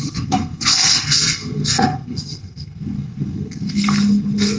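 Fingers mixing sorghum flour and water in a stainless steel plate, scraping and rubbing against the metal in short, scratchy strokes as the bhakri dough starts to come together.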